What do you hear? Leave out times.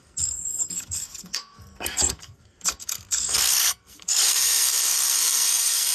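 Milwaukee power tool spinning a 14 mm socket to loosen a brake caliper bolt: clicks and a few short bursts.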